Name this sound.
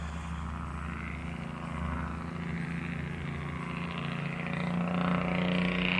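traffic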